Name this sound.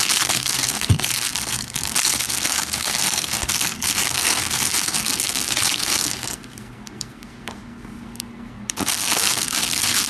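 plastic bag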